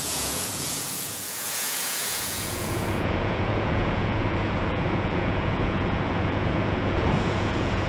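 Spray nozzles hissing as they jet cleaning water onto a truck cab body in the pretreatment line, stopping about two and a half seconds in. A steady low hum and rumble of plant machinery runs underneath and carries on alone after that.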